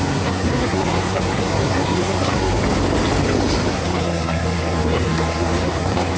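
Jeep Wrangler JK's engine running steadily under load as it climbs a muddy hill with its tires spinning, with a few scattered light clicks.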